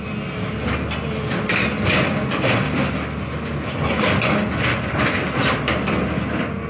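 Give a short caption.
SANY hydraulic crawler excavator digging soil: its diesel engine runs steadily while the bucket and boom give repeated sharp clanks and knocks.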